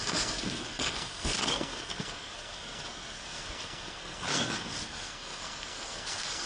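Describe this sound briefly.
Plastic sheeting, bubble wrap and cardboard rustling and crinkling in bouts as rubbish is moved by hand.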